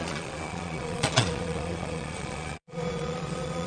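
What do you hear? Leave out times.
JCB 3DX Plus backhoe loader's diesel engine running steadily under load with a steady whine, a tractor engine running alongside.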